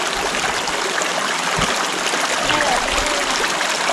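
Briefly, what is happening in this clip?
River water running steadily, an even rush of flowing water.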